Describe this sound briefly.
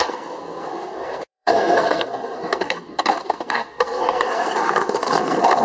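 Skateboard wheels rolling over concrete and asphalt, broken by sharp clacks of the board popping and landing, and the grinding scrape of trucks on a concrete ledge.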